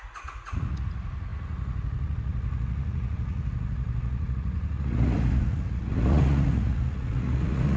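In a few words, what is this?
motorcycle engine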